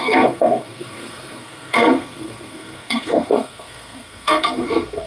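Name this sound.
wok and spatula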